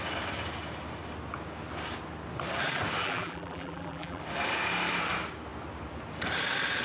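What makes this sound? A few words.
sewing machine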